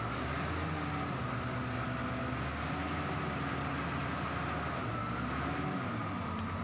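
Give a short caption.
Komatsu D85ESS-2 crawler bulldozer's diesel engine working as the machine drives on its tracks, its pitch rising and falling again and again, with a steady high whine running over it.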